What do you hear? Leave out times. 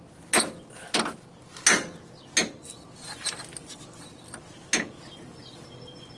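Hammer striking a hard steel chisel held against a seized hydraulic cylinder mount: about two dozen sharp metal-on-metal blows at an uneven pace, kept short because he cannot take a hard swing.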